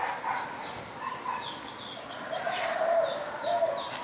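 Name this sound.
rooster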